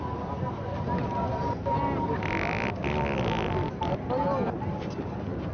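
A prank wet fart sound, loud and lasting about a second and a half, starting about two and a half seconds in, over the chatter of people passing by.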